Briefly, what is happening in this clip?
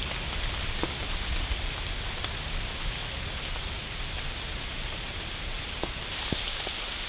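Rain falling on a slow river's surface: a steady hiss with many scattered single drops plinking on the water.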